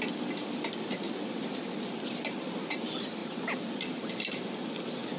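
Scattered light metallic clinks and taps from an aluminum extension ladder as a person climbs it and works at the top, over a steady low background hum; the sharpest clink comes about four seconds in.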